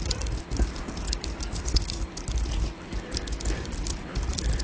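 Typing on a computer keyboard: a quick, irregular run of keystrokes as a sentence is typed out.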